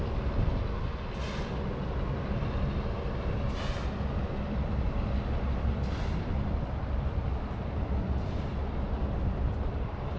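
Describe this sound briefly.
Steady rolling and wind noise from riding a Onewheel GT electric one-wheeled board over pavement, heavy at the low end.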